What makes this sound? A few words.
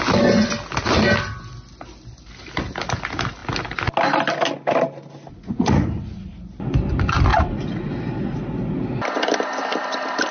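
running tap water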